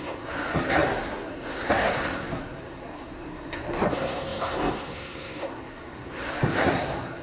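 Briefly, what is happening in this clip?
Mori Seiki SV-500/40 vertical machining center running through a cycle.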